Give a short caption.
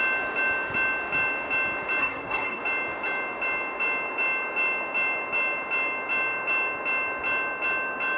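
The last autorack freight cars roll past over a grade crossing with clattering wheel noise while the crossing bell rings.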